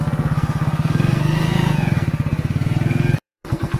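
Motorcycle engine running at low speed with an even firing beat, picking up revs about a second in and easing off again. The sound drops out for an instant near the end.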